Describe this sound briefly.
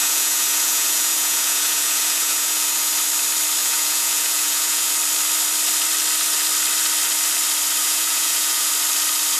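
Power drill running a small twist bit through a metal bottle cap.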